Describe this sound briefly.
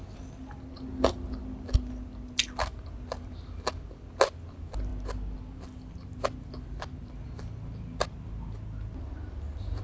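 Close-miked chewing and crunching of stir-fried bean sprouts and crab roe, with many sharp clicks and taps of eating. The bean sprouts are cooked only half-done, so they crunch.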